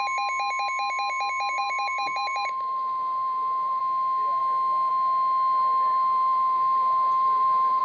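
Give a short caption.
Weather alert radio sounding a Special Marine Warning alert.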